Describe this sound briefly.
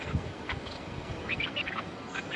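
Stripe-throated bulbuls giving dense, rapid runs of short, sharp chirping calls. A territorial wild bird is answering a caged decoy as a challenge.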